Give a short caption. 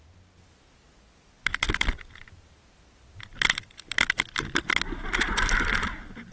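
Underwater trolling rig with a dentex on the line: sharp clicking and rattling knocks in four clusters, heard through the camera housing, as the hooked fish tugs the line.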